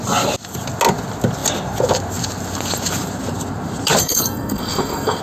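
Hands working on the electric parking brake unit under a car: irregular metallic clicks, clinks and knocks, the sharpest clink about four seconds in.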